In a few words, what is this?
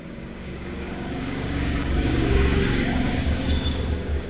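vehicle engine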